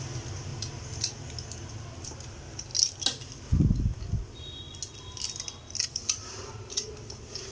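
Handling of small plastic toy parts and a sticker sheet on a wooden table, with two dull thumps about three and a half seconds in and scattered light clicks as a snap-off utility knife's blade is slid out.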